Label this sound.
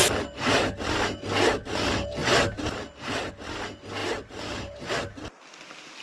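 hand saw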